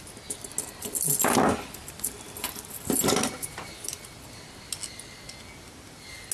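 Small metal chain and a drill chuck key clinking and jingling as they are handled, with light metallic clicks of pliers. There are two louder rattles, about one and three seconds in, and a single sharp click near the end.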